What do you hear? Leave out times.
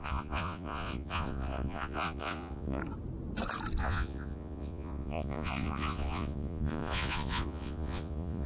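Spinning fishing reel being cranked to bring in a hooked fish.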